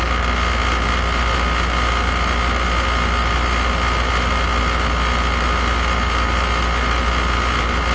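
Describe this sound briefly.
Air conditioner running at level three: a steady deep hum with a faint steady whine above it.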